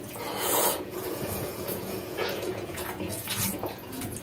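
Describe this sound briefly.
Close-miked wet eating sounds: fingers squelching rice into mustard fish gravy on a plate, and chewing with moist mouth smacks. It comes as an uneven run of small sticky clicks.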